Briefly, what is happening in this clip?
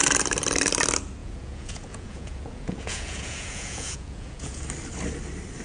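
Close-miked handling of paper stickers and a journal page: scattered crinkles, taps and rustles.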